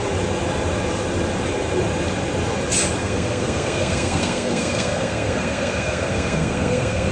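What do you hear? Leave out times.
Cabin noise inside a Volvo BZL electric double-decker bus on the move: a steady low rumble.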